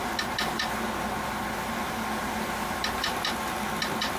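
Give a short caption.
Mobile phone alert beeping: three quick sets of three short, high beeps, over a steady background hiss.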